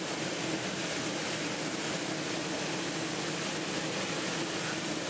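Stainless-steel ginger washing and peeling drum machine running with a steady motor hum, while water pours and splashes out of the tilted drum with the ginger onto the steel discharge tray.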